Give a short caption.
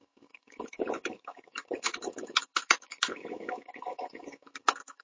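Handling noise from a vacuum cleaner's plastic housing as its parts are pressed and fitted together: irregular sharp plastic clicks and taps mixed with short rustling scrapes.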